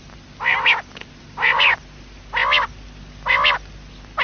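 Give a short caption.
Quail calling.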